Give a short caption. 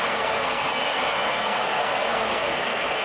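DeWalt 20-volt cordless leaf blower running steadily, its nozzle pressed against an inflatable boat's valve to blow up the tube.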